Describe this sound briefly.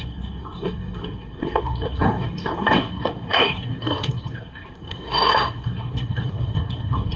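Close-up eating sounds: irregular wet smacking and chewing clicks as rice, tofu and raw petai beans dipped in sambal are eaten by hand, with a few louder clicks spread through.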